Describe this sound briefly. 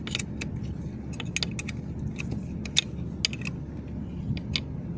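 A 10 mm wrench clicking and scraping on the steel bolts of a Yamaha outboard's water pump housing as they are loosened.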